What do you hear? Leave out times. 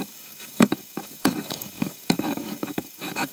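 Plastic toy animal figurines being handled and moved about close to the microphone: irregular light clicks, taps and scraping.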